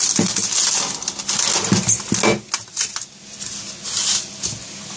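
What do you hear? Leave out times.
Plastic cling film crinkling and rustling as it is pulled from the roll and stretched tight over a glass dish, with a few sharper clicks and knocks among the crackles.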